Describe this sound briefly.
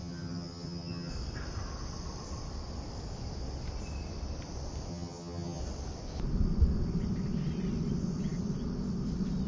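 Dawn field ambience: insects trilling steadily, with many short chirps from small songbirds.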